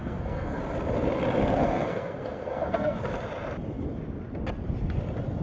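Skateboard wheels rolling over the concrete of a skatepark bowl: a steady rushing roll that swells through a carve and then eases, with a few sharp clicks in the second half.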